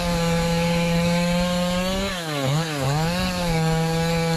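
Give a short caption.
Stihl MS 382 two-stroke chainsaw running at full throttle, ripping lengthwise along a log. Its pitch holds steady, dipping briefly and recovering several times as the chain takes load in the wood.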